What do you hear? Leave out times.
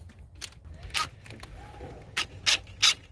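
A metal nut being hand-threaded onto the power-cable terminal stud of a starter solenoid, with light rubbing and scraping of metal on metal.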